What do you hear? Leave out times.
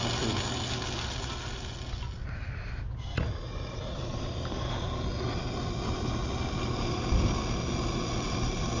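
Bernzomatic hand torch burning with a steady hiss, heating a copper pipe cap for sweat-soldering.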